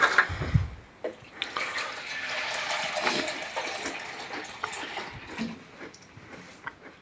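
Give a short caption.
Water poured from a plastic jerrycan into a small plastic mug.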